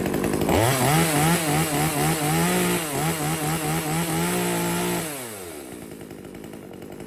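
Small Kamasu top-handle two-stroke chainsaw pull-started, catching about half a second in, then revved up and down in quick blips. Near the middle it drops back to idle, and it cuts off just before the end. The engine sounds crisp and strong: a healthy running engine.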